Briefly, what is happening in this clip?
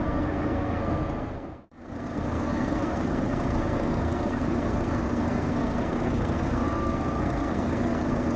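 Steady mechanical hum of the large Ro-Ro passenger ferry Suzuran's engines and shipboard machinery as it comes alongside to dock.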